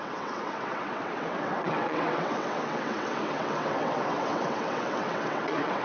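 Cars passing on a wet street, a steady hiss of tyres and traffic, with two sharp knocks in quick succession about one and a half seconds in and another near the end.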